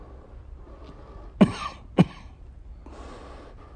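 A man coughing twice, about half a second apart, between heavy breaths.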